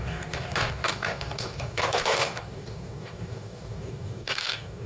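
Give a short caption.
Hard plastic toys clattering and knocking on a tile floor: scattered clicks throughout.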